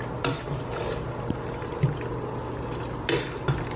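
Wooden spoon stirring penne in a thick butternut squash sauce in a metal pot: wet stirring with a few sharp knocks of the spoon against the pot, over a steady low hum.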